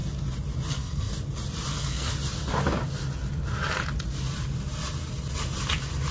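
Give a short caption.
A cat eating up close.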